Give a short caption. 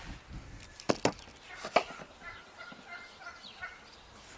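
A kitchen knife cutting bell peppers on a wooden cutting board, giving a series of sharp knocks in clusters. Poultry calls in the background.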